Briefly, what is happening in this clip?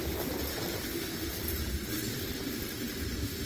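Loaded tank cars and covered hoppers of a freight train rolling past.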